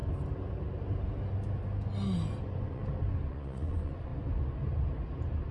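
Steady low road and engine rumble inside a moving car's cabin, with a brief breathy sound about two seconds in.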